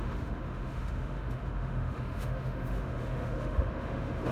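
A steady low mechanical rumble, with a brief rattle near the end.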